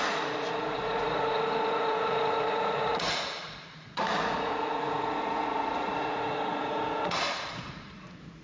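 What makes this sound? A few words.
pipe expander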